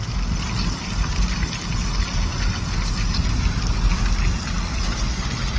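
Floating pond fountain aerator throwing jets of water that come down smacking onto the pond surface: a steady rushing splash over a low rumble.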